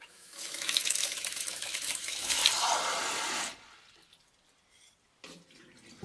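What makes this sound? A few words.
water tap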